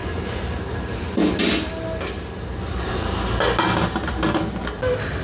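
Clanks of an aluminium pressure cooker being closed, as its lid is fitted and locked onto the pot. A pair of sharp clanks comes about one and a half seconds in, then a quick cluster near four seconds, with lighter knocks after.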